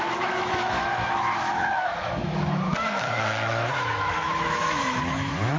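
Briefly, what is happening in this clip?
Drift cars, among them a red BMW, sliding through corners, their engines revving hard and rising and falling in pitch with the throttle over the hiss of spinning, smoking tyres.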